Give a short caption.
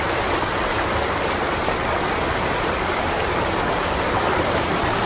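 Small creek waterfall: water spilling over stepped rock ledges into a shallow pool, a steady, even rush of falling and splashing water.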